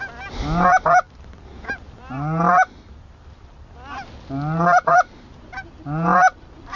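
Canada goose honks, loud and repeated: each is a low note breaking upward into a higher one. They come singly and in quick pairs about once a second, with a pause of about a second and a half partway through.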